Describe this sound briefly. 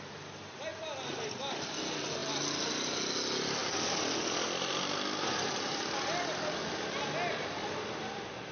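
A car engine running on a street, with voices talking over it.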